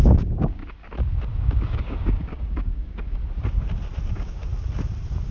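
Sledge running fast over packed snow: a steady low rumble from the runners, wind on the microphone and frequent small knocks as it rides over bumps.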